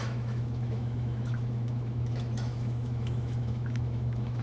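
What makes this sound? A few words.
air rifle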